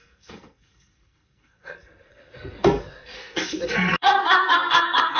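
A woman laughing loudly in quick, even bursts of about four to five a second, starting a little after halfway. Before that, only brief scattered sounds.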